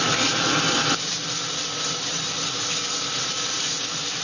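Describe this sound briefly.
CNC lathe turning 17-4 stainless steel with a Hertel insert under flood coolant: a steady rushing hiss of coolant spray and cutting. The insert is not breaking the chips, so long stringy chips pile up around the tool.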